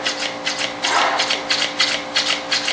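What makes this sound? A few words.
hands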